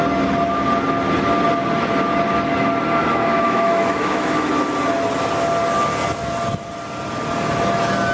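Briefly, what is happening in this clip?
SNCF BB 7200 electric locomotive coming alongside the platform with a steady high whine from its electrical equipment over the rumble of the train.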